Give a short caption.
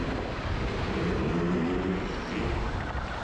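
Dirt bikes riding on a track: a steady rushing noise, with a motor's pitch rising and falling a few times.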